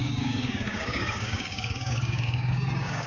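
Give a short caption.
Street traffic with motorcycles passing: a steady engine hum over road noise.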